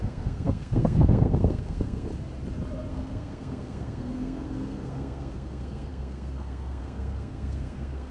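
Wind buffeting the microphone in a gust about a second in, then a steady low rumble of city street traffic with a faint engine hum.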